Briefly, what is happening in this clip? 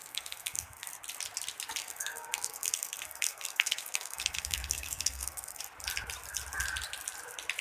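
Rain falling: a steady hiss of rain with many close, sharp drips pattering throughout.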